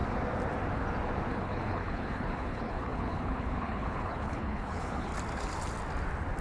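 Steady outdoor background noise with a low rumble, and a few faint clicks late on.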